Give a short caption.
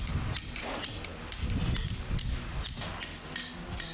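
Hand tools knocking and clinking on metal motorcycle parts during a strip-down.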